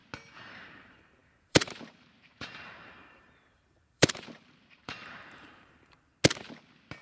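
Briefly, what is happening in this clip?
Suppressed IWI Tavor 7 rifle in .308 fired in slow aimed shots to check its zero.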